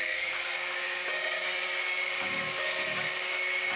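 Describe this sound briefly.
Angle grinder with a cutoff wheel running steadily as it cuts through sheet metal, a steady high whine over a loud grinding hiss.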